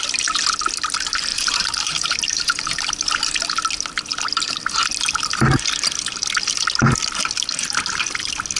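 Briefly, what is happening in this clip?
Water dripping and trickling off the raised water-jet foot of a Suzuki DF20A outboard, with the engine stopped.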